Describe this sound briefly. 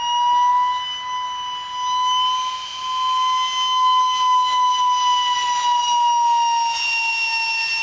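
Radio-controlled model aircraft's motor giving a steady high whine as the plane flies around.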